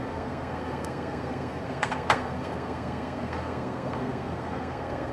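Steady low hum in a workshop, with two sharp knocks a quarter of a second apart about one and a half seconds in.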